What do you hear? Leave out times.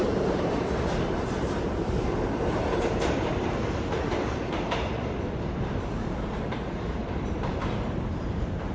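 New York City subway train running through the station: a steady rumble of the train and its wheels on the rails.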